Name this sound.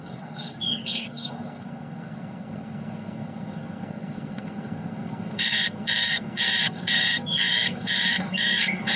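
alarm clock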